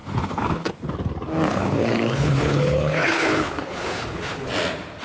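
Performance car engine revving hard, its pitch climbing about a second in, with sharp crackling pops before and after the rev.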